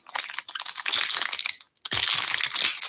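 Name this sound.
card pack wrapper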